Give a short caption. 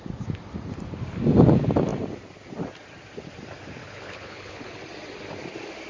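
A car drives past on the road.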